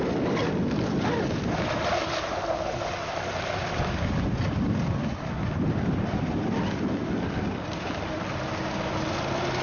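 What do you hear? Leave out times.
Fast radio-controlled speedboat running laps, its motor's pitch rising and falling as it speeds back and forth across the water. It grows louder on several close passes, with wind buffeting the microphone.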